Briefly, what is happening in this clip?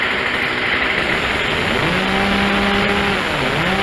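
Poulan two-stroke chainsaw running while its carburettor is being tuned. It starts high-revving.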